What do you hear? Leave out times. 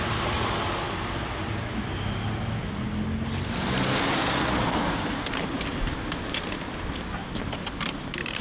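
Street traffic.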